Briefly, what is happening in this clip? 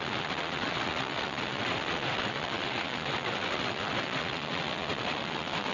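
Loud, steady rushing of a large waterfall and the white-water rapids below it, an even noise with no breaks.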